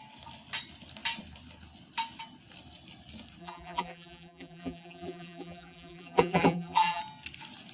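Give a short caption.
Hand mixing thick gram-flour batter in a stainless steel bowl: fingers scraping around the bowl, with scattered sharp metallic clinks against its side that ring briefly.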